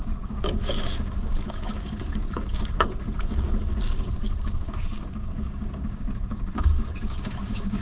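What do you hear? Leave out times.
Water splashing and trickling in irregular bursts, over a steady low hum of machinery.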